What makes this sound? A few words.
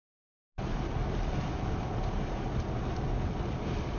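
wind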